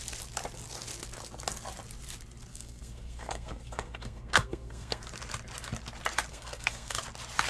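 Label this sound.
plastic wrap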